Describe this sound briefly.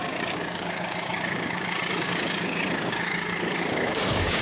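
Battery-powered toy train running on plastic track, its small motor and gears making a steady whir.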